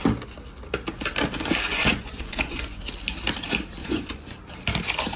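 Packaging from a mail-order parcel being handled: crinkling wrapping with a quick string of sharp clicks and taps, the loudest a sharp click just after the start.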